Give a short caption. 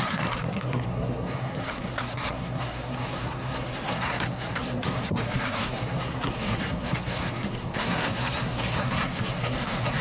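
Crinkling of a plastic vacuum pack and handling of a raw beef tenderloin on a cutting board, with scattered clicks and a few sharper knocks, over a steady kitchen hum.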